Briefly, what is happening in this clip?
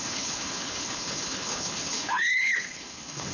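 Small waterfall rushing steadily into a plunge pool.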